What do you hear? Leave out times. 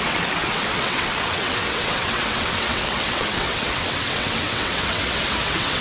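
Rushing water: a steady, even noise that does not change.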